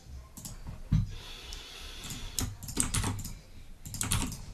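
Computer keyboard being typed on in short bursts of quick clicks, with pauses between the bursts.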